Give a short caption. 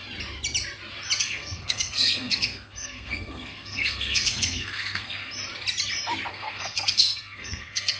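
Caged parakeets chirping and chattering in a dense, rapid stream of short calls.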